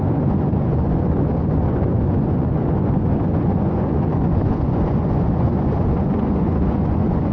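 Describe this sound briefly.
Steady road and wind noise of a car driving at speed on a rural road, with wind rushing over the microphone.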